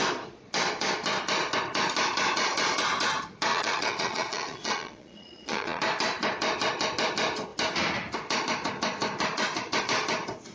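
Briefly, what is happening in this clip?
Two steel spatulas rapidly chopping Oreo cookies against a stainless-steel cold plate for rolled ice cream.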